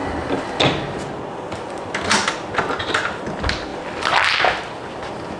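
A few clicks and knocks as a front door and a suitcase are handled, then the door handle and latch turning and the door opening, the loudest sound, about four seconds in.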